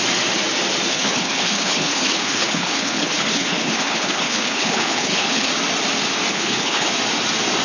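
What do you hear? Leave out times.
Model freight train running along the track behind a Märklin BR 44 steam locomotive: a steady, even rushing noise of wheels on rails and the running motors, with faint clicks.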